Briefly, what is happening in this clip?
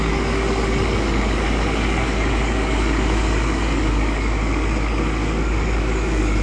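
Manitou backhoe loader's diesel engine running and revving as it works soil.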